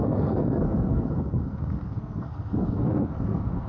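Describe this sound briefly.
Rough ride on an electric bike over cracked, potholed pavement: wind rushing on the microphone and tyre and frame rattle with frequent knocks from bumps.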